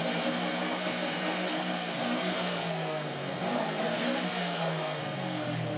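Subaru Impreza wagon's flat-four engine revved hard through a loud aftermarket exhaust. It is revved twice, the pitch climbing and falling back each time.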